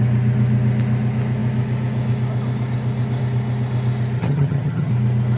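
Alfa Romeo 4C Spider's 1.75-litre turbocharged four-cylinder idling steadily: an even, low hum.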